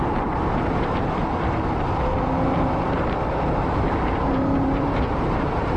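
Wind and road noise rushing over a front-mounted camera on a car at speed, with an engine note faintly underneath at a steady pitch.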